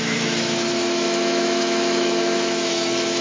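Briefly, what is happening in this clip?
Wood chipper engine running steadily, its pitch changing abruptly a few times.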